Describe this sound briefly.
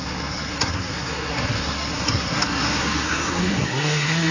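Heavy off-road vehicle engines on a sandy track.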